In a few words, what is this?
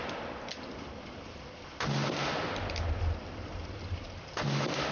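revolver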